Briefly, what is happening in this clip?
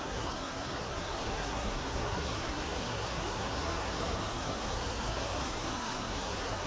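Lake Michigan waves breaking and washing in, a steady rushing surf noise.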